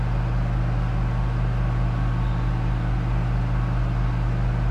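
A steady low hum over an even hiss, like a machine running without a break.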